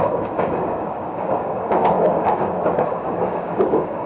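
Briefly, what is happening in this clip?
Fukui Railway Fukubu Line tram running along the track, heard from on board.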